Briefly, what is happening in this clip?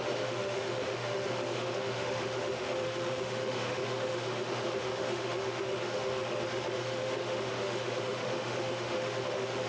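1968 Kenmore top-loading washer agitating a load of clothes in water, a steady machine hum.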